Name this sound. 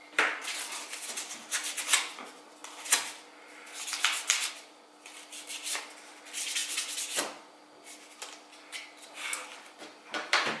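kydex sheath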